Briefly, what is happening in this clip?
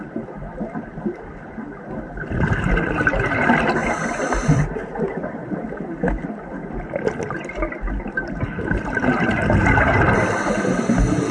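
Scuba diver breathing through a regulator underwater.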